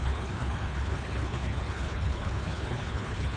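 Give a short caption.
Steady rushing noise on an airliner flight deck in flight: air streaming past the cockpit windows along with engine and air-conditioning noise, heaviest in the low end.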